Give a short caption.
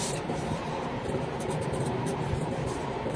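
Fountain pen nib scratching on paper in short strokes as Chinese characters are written, over a steady low hum.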